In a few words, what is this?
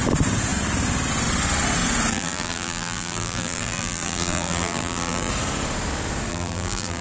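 ambient noise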